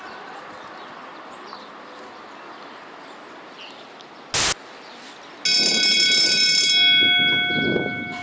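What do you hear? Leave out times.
MetroValencia Line 2 train coming in, sounding its horn.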